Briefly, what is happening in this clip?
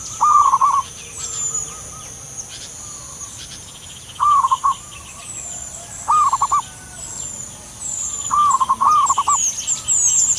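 Zebra doves calling back and forth, a male and female answering each other.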